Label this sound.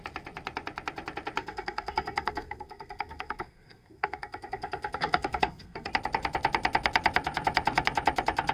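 knife chopping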